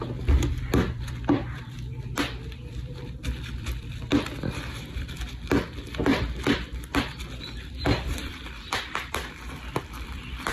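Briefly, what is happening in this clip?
Plastic bubble wrap being popped by pinching the bubbles between fingers and thumbs.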